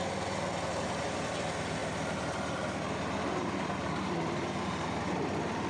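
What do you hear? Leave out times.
Small engine of a ride-on garden tractor running steadily as the tractor is driven.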